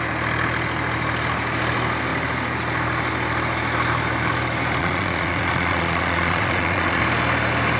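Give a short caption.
Sonalika DI 745 III tractor's diesel engine running steadily under load as it drives a rotavator through a flooded paddy field, with the rotavator churning and splashing the water. The sound grows gradually louder as the tractor comes closer.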